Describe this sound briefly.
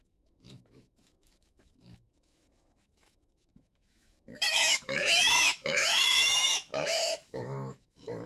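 Piglet grunting quietly.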